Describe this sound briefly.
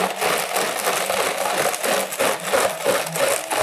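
High-speed blender switched on after a short beep, running at full speed and blending a thick mix of soaked cashews, dates and water.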